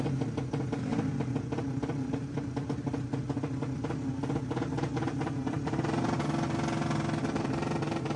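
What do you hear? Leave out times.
Drag-racing motorcycle engines running loud and revving.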